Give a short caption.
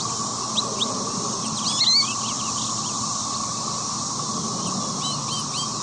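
American goldfinches giving short, scattered chirping calls.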